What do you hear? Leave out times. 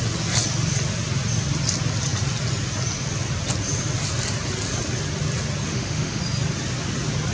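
Steady low background rumble, with scattered faint clicks and rustles of dry leaves.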